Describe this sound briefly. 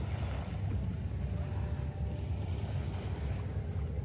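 Small sea waves lapping at the shoreline, with wind buffeting the microphone as a steady low rumble.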